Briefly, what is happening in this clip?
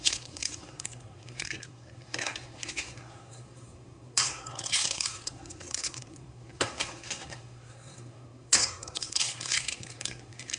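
Eggs being cracked on the rim of a stainless steel mixer bowl.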